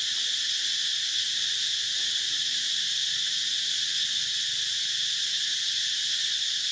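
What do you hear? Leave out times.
Steady insect chorus: a continuous high-pitched drone that holds level without a break.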